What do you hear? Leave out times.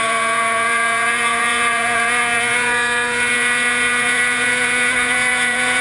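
Race boat's engine running at high speed, close up.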